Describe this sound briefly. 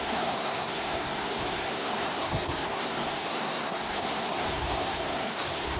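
Waterfall pouring over a rock ledge into a pool, a steady rush of falling water.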